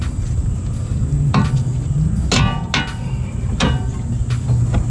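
Wrench clicking against the nut and stud of a new sway bar end link as it is fitted and tightened: about four sharp metallic clicks, the loudest about halfway through, over a steady low hum.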